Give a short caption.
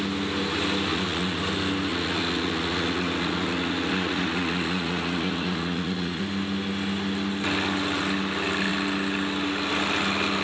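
John Deere 1025R compact tractor's three-cylinder diesel running steadily under load, with the mower deck and the bagger's collection blower engaged.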